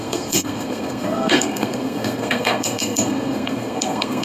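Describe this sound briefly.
Wooden rolling pin rolling out a ball of wheat dough on a marble countertop: light, scattered clicks and knocks of wood on stone.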